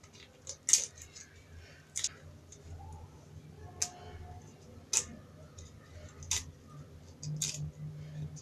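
Fresh spinach leaves being snapped and torn off their stalks by hand: about half a dozen crisp snaps at irregular intervals, over a low steady hum.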